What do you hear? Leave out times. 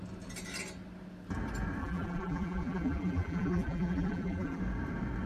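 Pellet stove starting up: wood pellets clink as they drop into the burn pot over a low motor hum.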